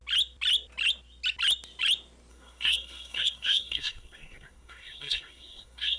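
A parrot squawking: a string of short, sharp calls in quick runs of two to four.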